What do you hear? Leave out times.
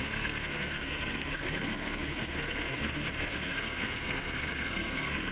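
Diesel locomotive engine idling steadily, a continuous low running note.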